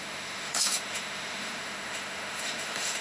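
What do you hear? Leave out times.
Metal spoon clinking against a stainless steel bowl while fat is skimmed off a sauce.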